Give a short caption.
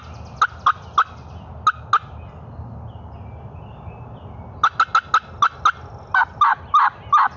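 Hen-turkey yelps worked on a hand-held turkey call, loud and close.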